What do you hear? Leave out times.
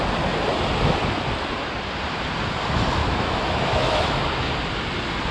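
Sea surf breaking and washing over the rocks at the foot of a sea cliff, with wind buffeting the microphone in a low, uneven rumble.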